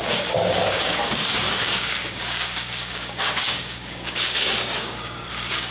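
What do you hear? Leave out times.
A cloth rag wiping over a primered steel body panel, a series of irregular rubbing swishes, as the WD-40 used as cutting oil is wiped off around a freshly drilled hole.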